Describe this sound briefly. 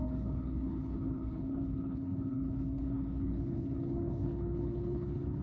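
Cabin noise of a heavy road vehicle under way.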